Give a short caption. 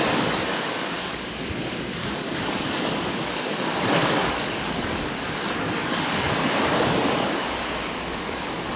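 Small sea waves breaking and washing up a sandy beach.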